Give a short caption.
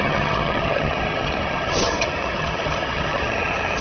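Portable gas camp stove being lit.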